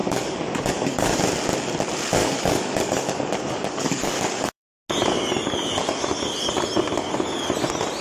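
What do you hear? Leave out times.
Many fireworks and firecrackers going off at once: a dense, continuous crackle of bangs and pops.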